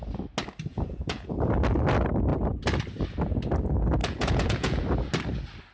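Aerial firework shells bursting: a rapid series of sharp bangs and crackles, several close together.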